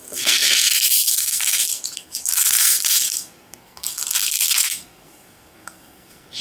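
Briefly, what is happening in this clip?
Clear plastic shrink wrap crinkling and tearing as it is pulled and peeled off a laptop box, in a series of short crackly bursts.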